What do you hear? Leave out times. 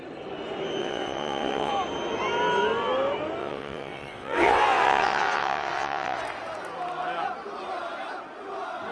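Football stadium crowd building in noise as a penalty is taken.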